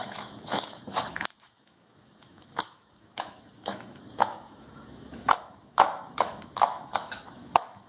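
Slime being squeezed and pressed between the fingers, giving sharp wet pops and clicks at irregular intervals as trapped air pockets burst. There is a quieter gap about a second in.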